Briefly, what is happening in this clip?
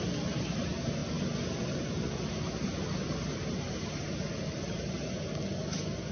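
A motor vehicle's engine running, its steady noise slowly fading away.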